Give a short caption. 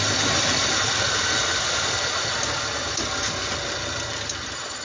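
Golf cart being driven.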